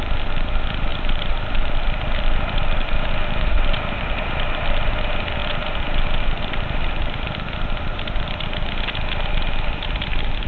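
Mountain bike being ridden over a rough dirt trail: steady tyre rolling noise with a constant patter of small rattles and clicks from the bike, and a low rumble of wind and handling on the mounted camera.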